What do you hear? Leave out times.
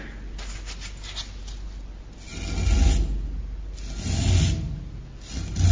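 A thin metal pick scratching and picking at pitted, flaking rust on a steel knife blade, a dense run of small ticks and scrapes.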